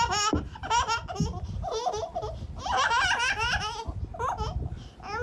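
Small girl laughing helplessly while being tickled, in repeated high-pitched bursts of wavering laughter.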